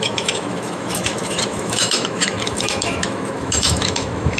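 Light clinks and taps of glass serving bowls and a steel spoon as the bowls are handled and moved, a scattering of short knocks with a small cluster about two seconds in and another near four seconds.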